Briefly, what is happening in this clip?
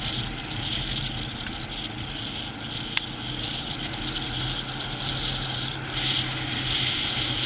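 Single-cylinder dual-sport motorcycle engine running at road speed with wind noise on the microphone.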